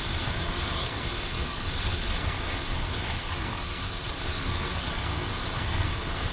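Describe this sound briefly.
Aprilia RS4 125's single-cylinder four-stroke engine running at steady revs at speed, under heavy wind rumble on the microphone.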